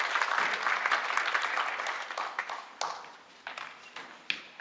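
Audience applause dying away over the first three seconds or so, leaving a few scattered single claps.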